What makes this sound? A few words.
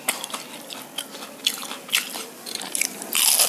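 chewing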